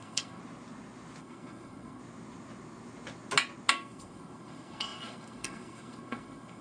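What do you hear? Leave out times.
Scattered, irregular sharp clicks and light knocks as a curved bamboo tenter stretcher and the wooden frame are handled to hold dyeing fabric taut, over a steady low hum.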